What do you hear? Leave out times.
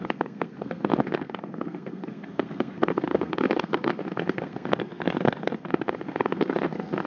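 Large fireworks display: shell bursts and crackling in rapid, overlapping succession, with no pause.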